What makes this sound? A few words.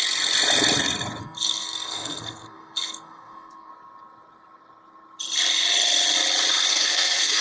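wood lathe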